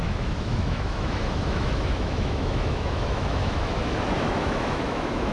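Wind buffeting the microphone over the steady wash of surf breaking on the beach: a loud, even rushing with a heavy low rumble.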